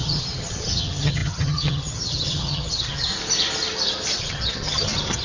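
Small birds chirping steadily. Low bumps of handling come in the first few seconds, and near the end a few short hisses of a hand trigger sprayer squirting kerosene onto a motorcycle chain.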